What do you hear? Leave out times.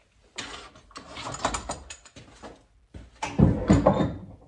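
Short clunks, clicks and scrapes from hands working a stopped wood lathe's headstock and the turned wooden vase on its metal mandrel, in three groups.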